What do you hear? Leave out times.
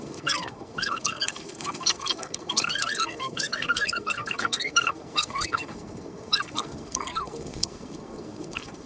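Poultry calling.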